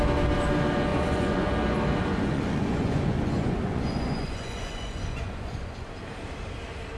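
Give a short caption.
A train passing with its horn sounding several blasts.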